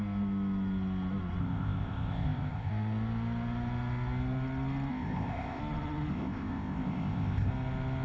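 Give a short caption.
Motorcycle engine at speed, heard from a handlebar-mounted camera with wind noise.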